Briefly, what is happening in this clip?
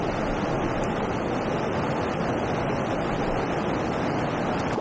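Steady rush of water pouring over a river weir, mixed with wind.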